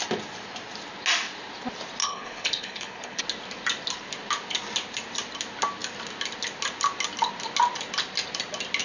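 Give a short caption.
Eggs beaten with chopsticks in a glass bowl.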